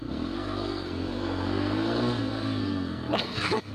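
Yamaha TTR125 trail bike's small four-stroke single-cylinder engine running under throttle, its pitch climbing at first and then rising and falling as the throttle is worked on the trail. About three seconds in there is a short, loud scraping clatter.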